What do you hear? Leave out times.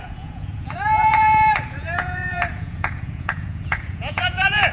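People shouting long, high-pitched calls of encouragement at a sprinter during a 200 m run, four calls with short sharp ticks between them.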